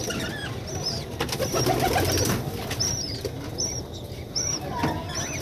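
Budgerigars in a nest box giving a run of short, high cheeps, repeated roughly every half second, over some lower warbling chatter. A brief rustling thump comes about one and a half seconds in.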